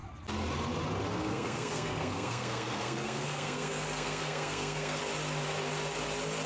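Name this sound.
monster truck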